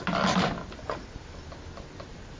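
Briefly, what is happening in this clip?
19th-century wooden treadle spinning wheel running as wool is spun: a dense, rapid clatter over a steady pulsing hum.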